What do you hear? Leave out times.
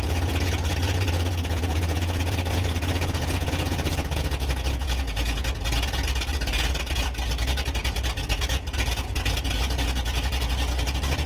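Mega truck's engine heard close up from beneath the truck: idling low and steady.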